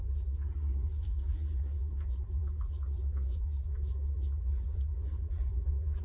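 Foam sponge dauber dabbing and rubbing ink onto a small die-cut cardstock petal on a craft mat: faint, soft, irregular scuffs and ticks. A slightly louder soft knock comes near the end.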